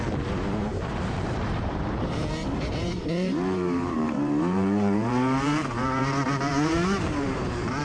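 Motocross dirt bike engine under a rider's throttle, the revs climbing in several long rises and dropping back between them.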